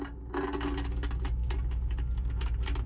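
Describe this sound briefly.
Steel tow chains rattling and clinking against the rear of a tow truck as they are handled, over the truck's engine running steadily.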